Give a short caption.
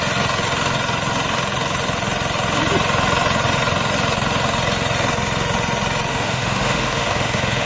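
Walk-behind reaper running steadily while cutting standing grain: a small engine with the rapid, continuous clatter of its cutter bar.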